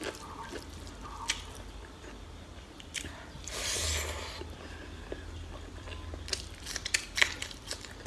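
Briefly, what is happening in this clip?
Close-up eating sounds: chewing and wet mouth clicks and smacks from a mouthful of rice and chicken curry. Fingers mix the rice and gravy on a steel plate.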